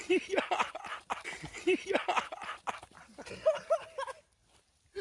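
People imitating animal noises with their voices: a rapid, irregular string of short pitched yelps and grunts that dies away for a moment near the end.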